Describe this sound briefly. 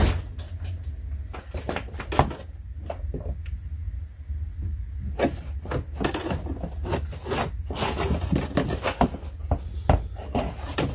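Irregular clicks, knocks and scrapes of a car's plastic wheel-well liner being bent back and handled by hand.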